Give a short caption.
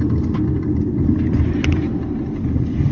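Steady low rumble of a car driving, heard from inside the cabin.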